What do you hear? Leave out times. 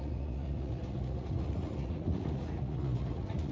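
Scania GN16 articulated diesel city bus, heard from inside the passenger cabin, driving under power: a steady low rumble with a drivetrain whine that holds at a wavering pitch.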